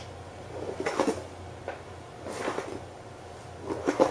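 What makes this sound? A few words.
paper bag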